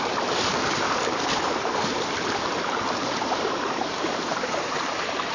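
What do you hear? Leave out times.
Shallow rocky stream running steadily, water rushing and gurgling over stones.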